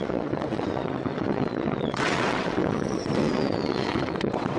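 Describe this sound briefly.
Fireworks going off one after another: dense crackling and popping, cut through by a few loud whistles that fall in pitch.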